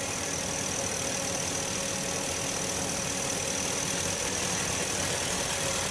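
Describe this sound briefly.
Ford F250 Super Duty pickup engine idling steadily, with a steady high-pitched whine over the running. It grows gradually louder as the microphone moves in close over the engine bay.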